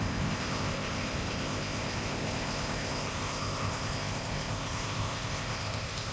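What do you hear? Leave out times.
The engine of a Bomford Turner Flailbot remote-control tracked bank mower running steadily at idle.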